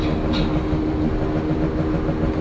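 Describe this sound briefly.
Scooter engine running at a steady speed while riding, a constant pulsing engine note.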